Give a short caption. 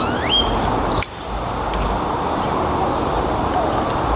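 Outdoor ambience: a steady hiss with wind rumbling on the microphone.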